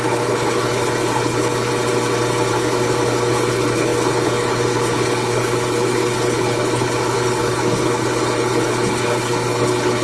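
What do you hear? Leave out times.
Rusnok mini mill's spindle running at constant speed, a steady hum with a higher whine, while a 9/64-inch carbide end mill plunges through an old scope base hole in a steel rifle receiver.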